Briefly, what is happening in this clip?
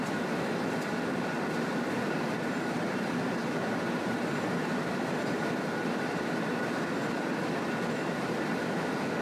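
Wire drawing machinery running: a loud, steady mechanical din with a steady high whine through it.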